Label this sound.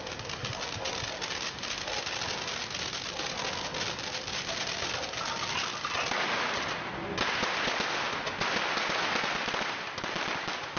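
firework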